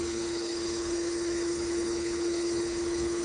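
1800 PSI pressure washer running steadily with a constant hum, driving a sewer jetter's rotating nozzle through a grease-clogged kitchen drain line.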